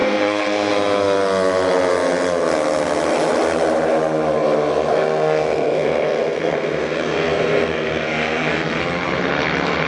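Four 500 cc single-cylinder speedway motorcycles racing together on a dirt track. The engines run hard with their pitch rising and falling as the bikes slide through the turn and accelerate down the straight.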